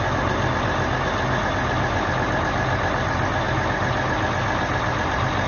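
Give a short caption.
Mercedes-Benz Actros 4141 truck's diesel engine running steadily at idle, powering the hydraulics of its loader crane while the boom is unfolded.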